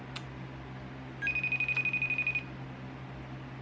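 Smartphone ringing tone for an outgoing call, heard through the phone's speaker: one high warbling tone lasting about a second, over a low steady hum.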